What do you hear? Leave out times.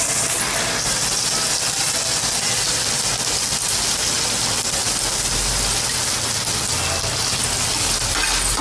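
Chopped onion, capsicum and garlic sizzling steadily in hot oil in a frying pan as the sauce base for paneer Manchurian cooks.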